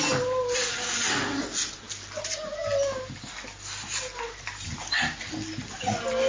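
English bulldog puppy whining in several short, high whimpers, with a few sharp clicks in between, the sharpest about five seconds in.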